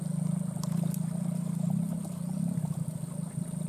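A small engine running steadily, a low hum with a fast even pulse, with a thin high steady tone above it.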